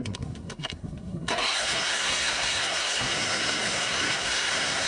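A few clicks, then a Briggs & Stratton V-twin lawn tractor engine is cranked over by its electric starter for about four seconds without starting, a compression gauge fitted in one spark plug hole. It is a cranking compression test, and this cylinder reads 100 psi.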